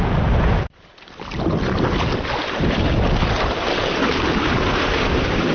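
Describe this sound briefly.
Surf washing on the beach, with wind buffeting the microphone.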